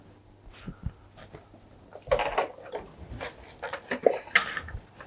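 Kitchen work sounds: scattered knocks and clatter of a knife and utensils on a wooden chopping board and metal bowl, with a brief rush of tap water a little over four seconds in.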